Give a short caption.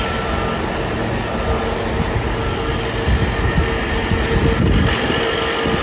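Distant Boeing 737-700's CFM56 jet engines at takeoff power during the takeoff roll, a steady rumble heard under a constant hum.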